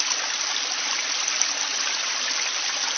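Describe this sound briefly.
Mountain stream flowing: a steady, even rush of running water with no breaks or changes.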